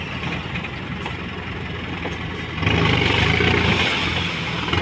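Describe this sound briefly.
Tipper truck's diesel engine running steadily as the hydraulic hoist raises the bed.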